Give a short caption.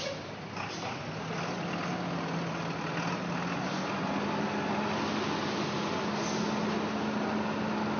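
A heavy police truck's engine running close by, its pitch creeping slowly upward.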